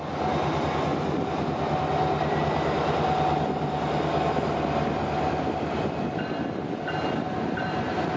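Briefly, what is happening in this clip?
MARC commuter train led by a Siemens SC-44 Charger locomotive passing at speed, its wheels running over the rails in a steady rush of noise with high whining tones.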